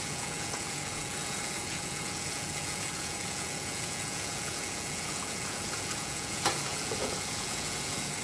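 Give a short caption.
Steady hiss of water spraying from a kitchen faucet into a stainless-steel sink, with irregular sharp clanks and clinks of metal bowls knocked together and against the sink as they are scrubbed and rinsed.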